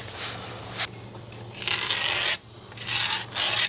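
A line being marked along a spirit level on a rough rendered wall: a few scratchy rubbing strokes, each under a second, the strongest two in the second half, over a steady low hum.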